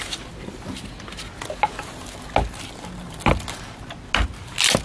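Sharp knocks of dry split firewood being worked, five in all roughly a second apart, the last one longer and more splintery.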